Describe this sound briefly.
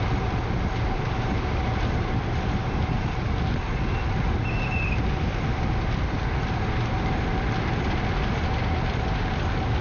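Steady rush of wind on the microphone with tyre and road noise from a road bike riding at about 30 mph, and a faint steady pitched hum underneath.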